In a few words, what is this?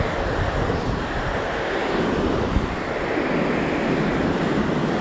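wind and water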